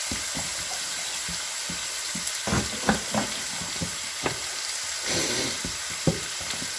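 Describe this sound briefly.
Diced bacon sizzling steadily in a frying pan, with the short knocks of a kitchen knife cutting a red capsicum on a wooden chopping board.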